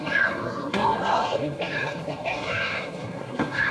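Several distant voices calling and shouting across a soccer field, too far off to make out words. Two sharp knocks cut through, one about a second in and one near the end.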